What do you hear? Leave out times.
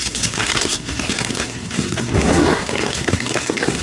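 Dyed gym chalk blocks being crushed and crumbled between the fingers: a dense, irregular run of dry crunches and crackles as the chalk breaks into crumbs and powder.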